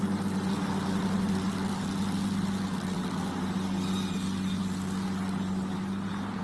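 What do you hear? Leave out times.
Helicopter hovering overhead with its suspended aerial tree-trimming saw running: a loud, steady engine drone with a strong low hum.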